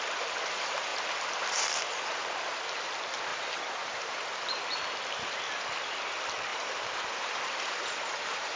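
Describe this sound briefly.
River water flowing and rippling, a steady rush of running water.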